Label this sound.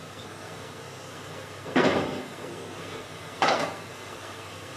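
knock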